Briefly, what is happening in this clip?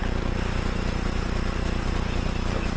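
Lada VFTS rally car's engine running steadily at low revs as the car rolls slowly, heard from inside the cabin.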